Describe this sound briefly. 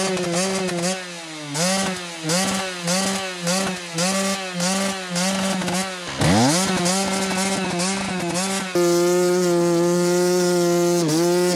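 Two-stroke Koshine 150 pit bike engine being revved hard: a quick run of throttle blips.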